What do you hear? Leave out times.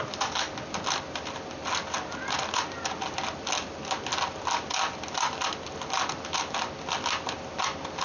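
A 3x3 Rubik's Cube being turned very fast by hand: its plastic layers click and clack in rapid flurries, with short pauses between runs of turns.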